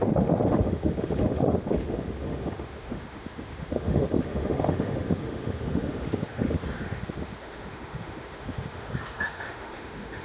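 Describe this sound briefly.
City street ambience.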